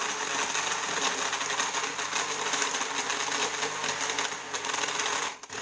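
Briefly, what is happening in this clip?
Electric countertop jug blender running on its first (juice) speed setting, blending avocado, milk and ice into juice.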